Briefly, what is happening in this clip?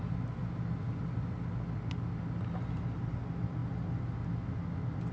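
Steady drone of the RV's air conditioner running.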